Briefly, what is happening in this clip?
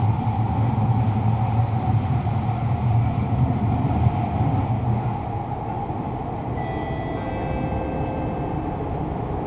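Kawasaki-Sifang C151B metro train running through a tunnel, heard from inside the carriage: a loud, steady mid-pitched whine over a low rumble.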